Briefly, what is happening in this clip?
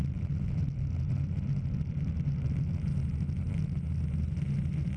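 Steady, loud wind rumble on a camera microphone carried along at racing speed on a bicycle, with no breaks.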